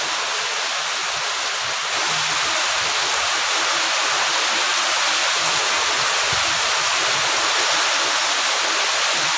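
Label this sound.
rain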